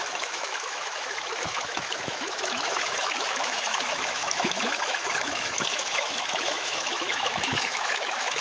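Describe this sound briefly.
Shallow, rocky river rushing steadily past the log supports of a footbridge: an even wash of flowing water.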